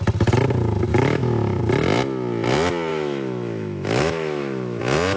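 Small motorcycle engine revved hard and rough for about two seconds, then blipped about three times, each rev climbing sharply and winding slowly back down.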